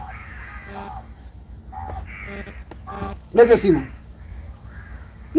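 A woman's raised voice, shouting and wailing in drawn-out, hoarse cries, with a loud falling cry about three and a half seconds in.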